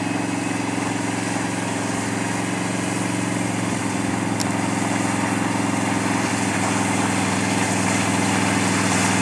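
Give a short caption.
Can-Am Outlander 650 Max ATV's Rotax V-twin engine running at low, steady revs as the quad is ridden slowly.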